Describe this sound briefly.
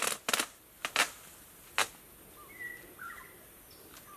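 Clear plastic stretch wrap being pulled off the roll and drawn across a bamboo frame.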